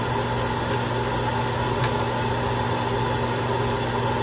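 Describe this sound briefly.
A steady mechanical hum from a fan or motor, with a few faint light clicks.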